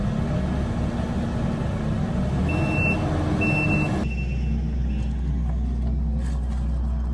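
Diesel engine of a Kubota compact track loader running, its pitch rising and falling a little, with two short backup-alarm beeps about two and a half and three and a half seconds in. After a sudden change a steady low engine drone carries on.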